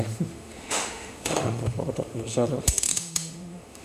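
Low muttered speech with a few sharp clicks and rattles from handling test leads and circuit boards on a workbench, one about one and a half seconds in and a cluster near three seconds.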